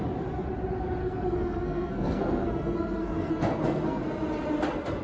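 R46 subway train pulling into the station: a loud steady rumble with a whine, and a few sharp clacks of the wheels over rail joints in the second half.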